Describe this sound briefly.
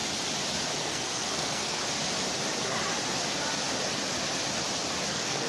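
Waterfall cascading down basalt columns onto rocks: a steady, even rush of falling and splashing water.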